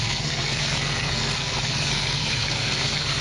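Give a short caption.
Whole red grouper deep-frying in hot oil in a wok, the oil sizzling steadily and loudly over a steady low hum.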